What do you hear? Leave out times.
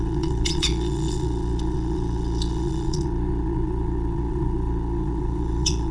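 Ear microsuction vacuum running steadily, its tip sucking at wax in the ear canal, with a few short crackling slurps as bits of wax are drawn into the tip.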